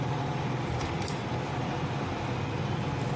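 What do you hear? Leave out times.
Snap-off utility knife cutting through a thin wooden sheet along a drawn line.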